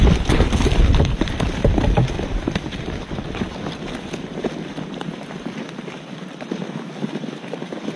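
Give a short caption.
Wind buffeting the microphone.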